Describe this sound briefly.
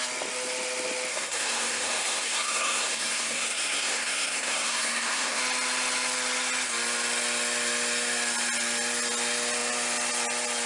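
A swing-blade portable sawmill cutting a log: its small engine runs at a steady high speed under load, with the circular blade hissing through the wood.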